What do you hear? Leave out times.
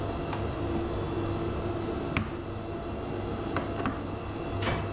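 Plastic parts of a Mitsubishi wall-mount mini split indoor unit clicking and tapping as they are worked back into their clips, about seven short sharp clicks.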